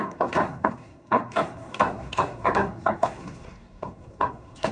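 Kitchen knife chopping bell pepper on a wooden cutting board: quick, sharp knocks of the blade on the wood, about three a second, coming more sparsely near the end.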